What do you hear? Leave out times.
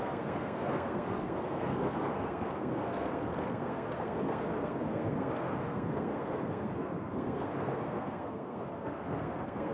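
Loud, steady wind buffeting on the microphone of a camera carried on an electric bike ridden at speed.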